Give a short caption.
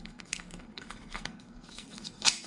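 Paper and plastic film crinkling and crackling as a hand peels and handles a sticker, with scattered clicks.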